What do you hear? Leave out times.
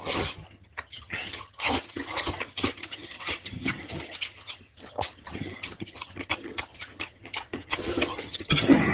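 Two people slurping and chewing noodles, with many short, irregular wet slurps and mouth sounds close to the microphone.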